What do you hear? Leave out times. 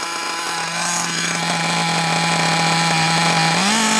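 The Argus .21 two-stroke nitro glow engine of a Losi 8ight 2.0 1/8-scale buggy is running and screaming.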